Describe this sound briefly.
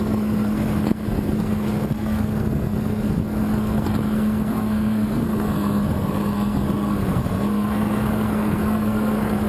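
Bass boat's engine running steadily at speed, with a rush of wind and water noise.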